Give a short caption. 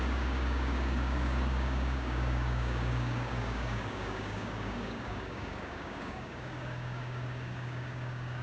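Diesel engine of a self-propelled multi-axle modular transporter running as it creeps along under a heavy barge hull, a steady low drone.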